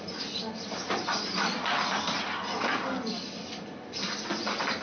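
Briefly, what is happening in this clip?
Small humanoid wrestling robots moving and grappling: their servo motors whir, and their metal frames clatter and knock against each other and the ring mat.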